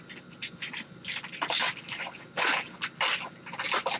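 Wrapper of an Upper Deck Tim Hortons hockey card pack crinkling and tearing as it is ripped open and the cards are pulled out: a quick, irregular string of short crackles.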